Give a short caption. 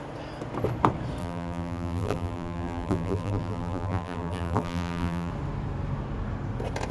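A car's rear door being unlatched and swung open, with a few sharp clicks and knocks from the latch and handling.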